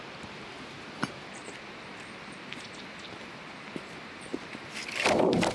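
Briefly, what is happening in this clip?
Dry dead wood being handled on stony ground: scattered sharp clicks and knocks.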